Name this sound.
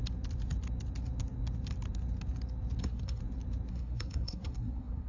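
keyboard typing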